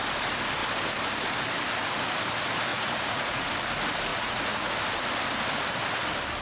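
Small mountain creek cascading over rocks and fallen logs: a steady, even rush of falling water.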